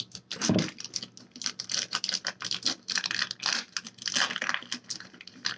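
Plastic shrink wrap on a collector's tin box being picked at and torn open by hand: a rapid, irregular crinkling crackle.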